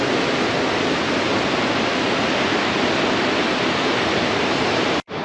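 Steady rushing noise of surf breaking on rocks below, cutting off abruptly near the end.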